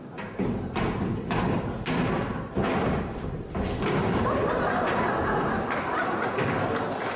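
A run of sharp thumps and knocks on a theatre stage, then audience applause starting about four seconds in.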